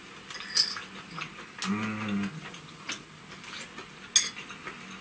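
Metal spoon clinking and scraping against a small bowl of rice while eating, with a sharp clink about four seconds in. A brief hum of voice about two seconds in.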